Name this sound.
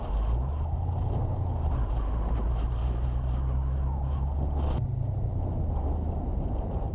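car engine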